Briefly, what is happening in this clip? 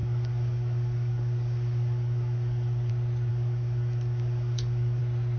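A steady low electrical hum with a fainter, higher steady tone above it, unchanging throughout, with a few faint ticks.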